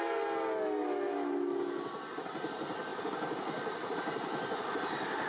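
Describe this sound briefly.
Amtrak Cascades passenger train passing. Its locomotive's multi-note air horn gives two blasts.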